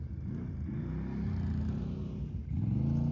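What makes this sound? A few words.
ATV engine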